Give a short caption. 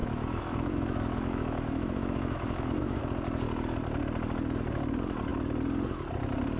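Off-road dirt bike engine, heard close up from the rider's own bike, running under way on a trail.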